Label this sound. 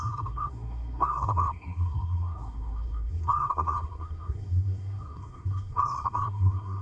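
zebra dove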